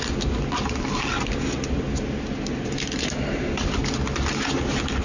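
Wrapped trading-card packs crinkling and scraping against a cardboard box as they are pried out of a tight fit, heard as a string of light clicks and rustles.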